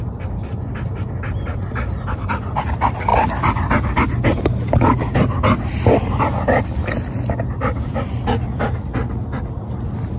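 Golden retriever panting close to the microphone: quick, rhythmic breaths that start about two seconds in, are loudest in the middle and ease off toward the end.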